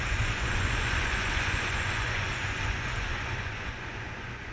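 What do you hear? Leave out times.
Wind rushing over the camera microphone during paraglider flight.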